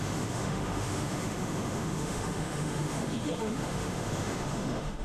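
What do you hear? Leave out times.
Airport Skytrain people mover running, a steady hum and whine with faint passenger voices.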